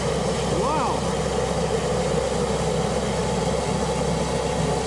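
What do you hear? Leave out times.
Gas turbine engine of the Ghia Gilda show car spooling up.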